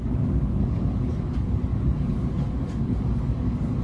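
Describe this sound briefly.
Mutiara Selatan passenger train running, heard from inside the carriage: a steady low rumble of the train in motion with a few faint clicks.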